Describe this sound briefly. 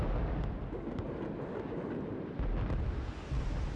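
Aerial bombs exploding on the ground in a continuous heavy rumble.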